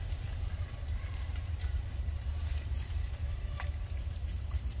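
Outdoor ambience: a continuous low rumble with a steady high insect drone over it, and a few sharp clicks, the loudest about four seconds in.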